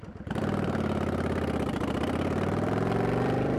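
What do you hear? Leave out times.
Yamaha V-Star XVS650 bobber's air-cooled V-twin, heard from the rider's seat: idling briefly.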